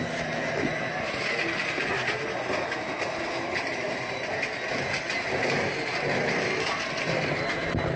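Black & Decker electric hand mixer running steadily, its beaters whipping mashed potatoes in a stainless steel bowl, with many small clicks throughout.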